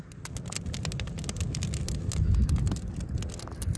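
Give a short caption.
Wood fire of evergreen branches burning in a rusty metal burn barrel, crackling with many irregular sharp snaps and pops.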